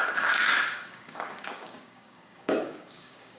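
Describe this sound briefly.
A capped juice bottle knocked, pushed and scraped about by a small dog trying to get at it: scattered clicks and taps.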